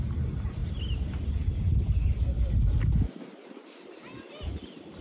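A steady high-pitched insect drone, with a few faint chirps over it. A low rumble underneath cuts off about three seconds in.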